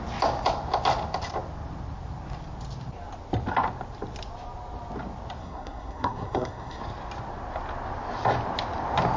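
Hard plastic clicks and knocks as the plastic cowl panel at the back of a BMW E90's engine bay is handled and pressed into its clips: a quick cluster of clicks about half a second in, then single knocks spaced a few seconds apart.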